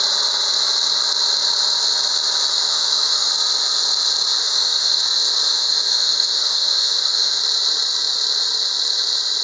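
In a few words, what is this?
flail mower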